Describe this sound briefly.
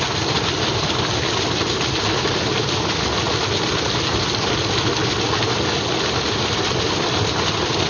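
Irrigation water rushing steadily over stones into a field ditch: a loud, even, unbroken rush.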